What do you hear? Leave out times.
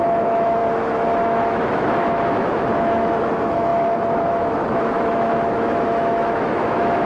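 A Multiplex EasyStar RC glider's electric pusher motor and propeller run at a steady speed, heard from the onboard phone, with loud rushing airflow over the microphone. A steady whine holds two pitches, and the lower one drops in and out now and then.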